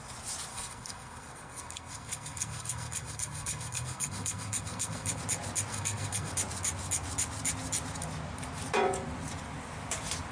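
A socket ratchet clicks in quick, even strokes, about four a second, as it backs out the 11 mm bolt holding the speedometer sensor in the transfer case. A brief louder sound follows about eight and a half seconds in.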